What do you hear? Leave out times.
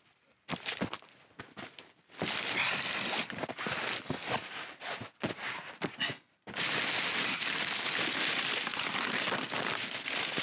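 Thin plastic shopping bag and plastic snack packets rustling and crinkling close up as packs are pulled out of the bag and set down.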